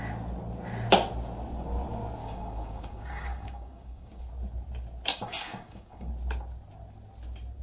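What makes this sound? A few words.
power supply casing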